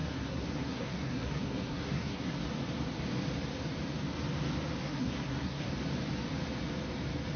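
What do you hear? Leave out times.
Steady engine and road noise of a vehicle driving at road speed, a constant low rumble that does not change much.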